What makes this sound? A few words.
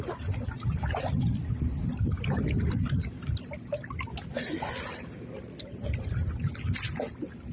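water splashing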